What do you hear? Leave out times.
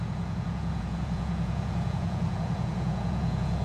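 2M62 twin-section diesel locomotive, its two-stroke V12 diesel engines working under load as it hauls a freight train past. The engine drone grows steadily louder as it approaches, with a high whine that drops slightly in pitch as it passes.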